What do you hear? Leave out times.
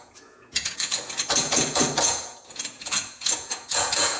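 Hands fitting a plastic mounting piece onto a faucet's brass valve body and turning it tight.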